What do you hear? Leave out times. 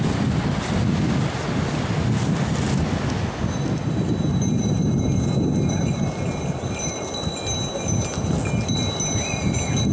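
A steady hiss.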